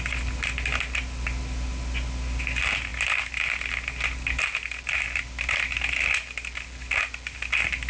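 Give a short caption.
A Rubik's Cube being turned quickly by hand: a rapid, irregular run of plastic clicks and clacks as its layers snap round.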